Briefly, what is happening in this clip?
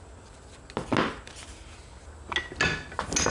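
Leather-workshop handling sounds: sheets of stiff leather rustling and being laid down, and tools and dies clacking on hard work surfaces. The sounds come as scattered taps and knocks gathered in three clusters, with quieter rustling between.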